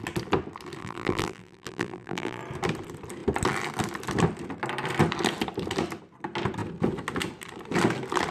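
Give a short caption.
Clear plastic blister tray crinkling and clicking as toy pieces are worked out of it by hand: a rapid, irregular run of sharp crackles with a few short pauses.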